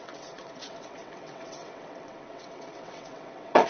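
Pepper being shaken from a shaker onto raw chicken pieces: a faint run of quick, soft high ticks, then a louder knock about three and a half seconds in.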